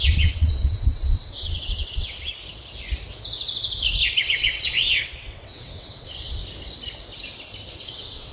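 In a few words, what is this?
birds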